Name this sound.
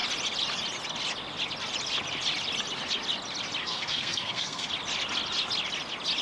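songbirds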